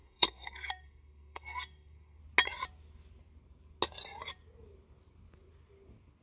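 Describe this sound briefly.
A kitchen utensil clinking and knocking against a dish in scattered short strikes, a few of them ringing briefly.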